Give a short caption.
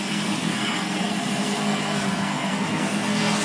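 M2 electric RC helicopter in flight: a steady whine of motor and rotor blades, its pitch shifting slightly as the throttle changes. It grows gradually louder as the helicopter comes down low over the grass.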